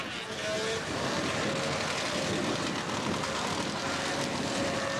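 An engine running steadily: a continuous hum with a faint steady tone over dense, even noise.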